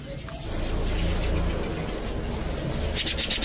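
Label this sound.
songbird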